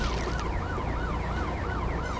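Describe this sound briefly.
Police boat siren in a fast yelp.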